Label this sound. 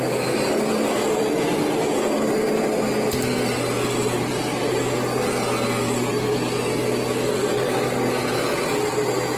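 vacuum cleaner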